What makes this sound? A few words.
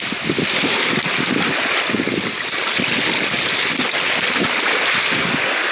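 sea waves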